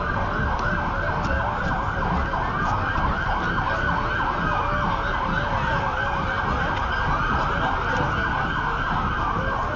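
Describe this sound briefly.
Emergency vehicle siren.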